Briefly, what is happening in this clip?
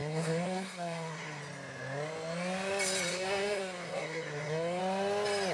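Two-stroke clearing saw (brush cutter) engine revving up and down over and over as its blade swings through brush.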